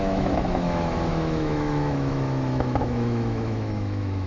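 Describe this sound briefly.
Superbike's inline-four engine pulling hard through the gears.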